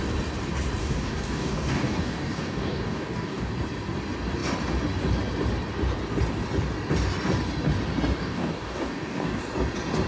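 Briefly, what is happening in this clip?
Tank cars of a CN freight train rolling past at a level crossing: a steady rumble of steel wheels on the rails, with many sharp clicks as the wheels pass over the track.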